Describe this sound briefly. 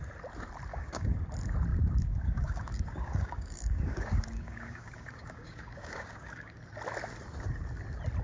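Small waves lapping and splashing against a rocky riverbank.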